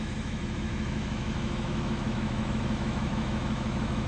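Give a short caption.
Fire engine running steadily at a constant speed, a low, even engine drone.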